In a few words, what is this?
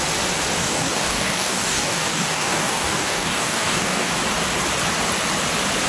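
waterfall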